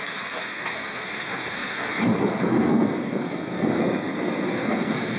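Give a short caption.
Heavy rain pouring down steadily during a thunderstorm.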